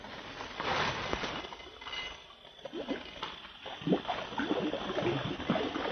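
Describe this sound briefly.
Water splashing and sloshing as a hooked fish struggles at the surface of a flooded river while the angler holds the rod and reels in.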